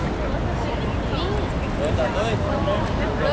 Ping Pong tables at Bryant Park.
New York, USA